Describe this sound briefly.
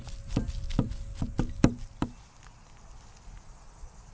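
A heavy sword-like cleaver chops meat on a wooden butcher block, mincing it by hand.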